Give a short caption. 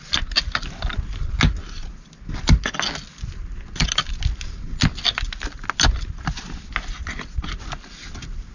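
Pickaxe digging into stony ground.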